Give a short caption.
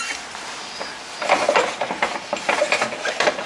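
Light clicks and rustling as badminton string and the fixed clamps of a stringing machine are handled.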